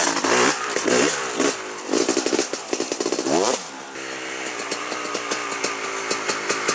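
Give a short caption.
Motocross dirt bike engine revving hard and climbing through the gears, its pitch rising and dropping again and again.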